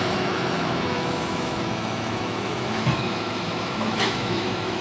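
Steady fan-like whir and hiss, with a light knock about three seconds in and a smaller one about a second later as the spatula and pancake are handled.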